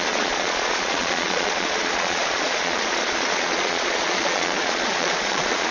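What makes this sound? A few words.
creek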